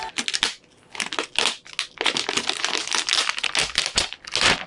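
Clear protective plastic film being peeled off a laptop's underside, crinkling with many irregular sharp crackles.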